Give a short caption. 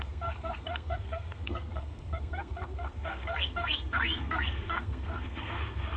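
Small animals squeaking rapidly.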